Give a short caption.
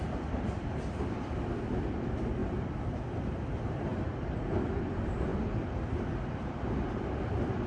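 Steady running noise heard inside a Yokohama Blue Line 3000R subway car at speed: a low rumble of wheels on rail and car-body noise, holding at an even level with no clear rise or fall.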